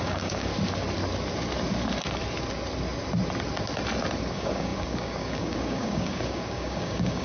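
A black spoon stirring thick chicken gnocchi soup in a stainless steel pot, with the soup thickening from the added roux: quiet wet stirring with scattered light taps and clicks of the spoon against the pot.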